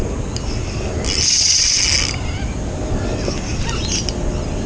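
Shimano Vanford 2500 spinning reel's drag buzzing for about a second, a little past a second in, as a hooked tailor makes a run and pulls line off the spool.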